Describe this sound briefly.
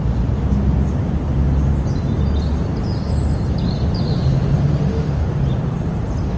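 Small birds chirping in scattered clusters of short high calls, over a steady low background rumble.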